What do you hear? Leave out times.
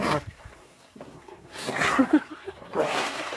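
Water splashing as a swimmer does front crawl in a swim spa. A long wash as he pushes off.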